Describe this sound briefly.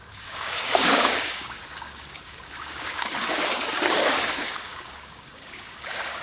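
Sea waves washing in.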